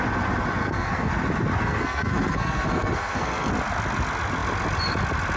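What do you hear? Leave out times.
Cockshutt 1850 tractor's engine running at a steady, low speed as the tractor drives slowly.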